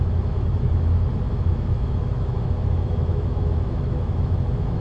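ATR 42-600's Pratt & Whitney PW127 turboprop and six-blade propeller running at low ground power while the airliner taxis, heard from inside the cabin as a steady low drone.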